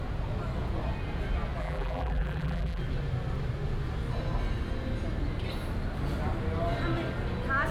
桃園果菜市場, Taoyuan City - Vegetables and fruit wholesale market
walking in the Vegetables and fruit wholesale market